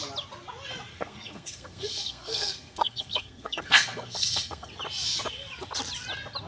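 A flock of chickens clucking as they forage, with many short calls from several birds scattered throughout.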